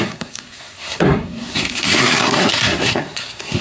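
Plastic bag crinkling and rustling as it is gripped and opened by hand, with a sharp knock about a second in.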